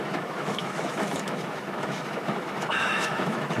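A person sipping hot broth from an instant miso cup ramen, a short slurp about three seconds in, over a steady low hiss.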